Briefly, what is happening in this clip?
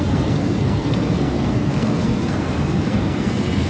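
Open-air beach shower running, its water splashing steadily onto a person standing beneath it and onto the paving below.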